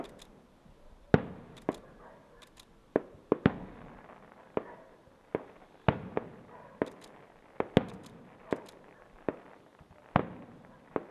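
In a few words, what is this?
fireworks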